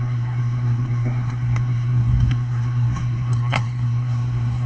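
Scattered small, sharp clicks and ticks of a screwdriver turning the tiny retaining screw that holds an M.2 SSD in a laptop's slot, the loudest near the end, over a steady low hum.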